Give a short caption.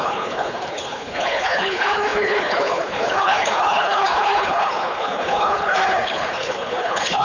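A futsal ball being kicked and bouncing on a wooden indoor court, among players' shouts and calls that echo around a large sports hall.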